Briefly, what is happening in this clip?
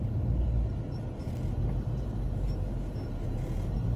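Car moving slowly over a rough, muddy dirt road, heard from inside the cabin as a steady low engine and road rumble.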